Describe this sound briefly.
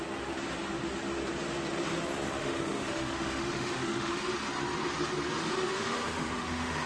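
Motorcycles riding round the near-vertical wooden wall of a well-of-death pit, their engines droning steadily at high revs, the pitch wavering slightly as they circle.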